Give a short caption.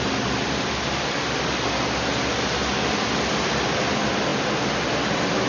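Commercial drying equipment, Phoenix air movers and dehumidifiers, running together: a steady rush of blown air with a low hum underneath, the sound of a water-damaged room being dried out.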